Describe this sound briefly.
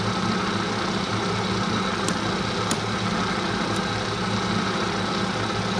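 Bridgeport J-Series vertical milling machine running on its 1 hp three-phase motor, a steady hum with a faint high whine, while the quill power feed drives the quill down at the faster feed rate. A few faint ticks come through at scattered moments.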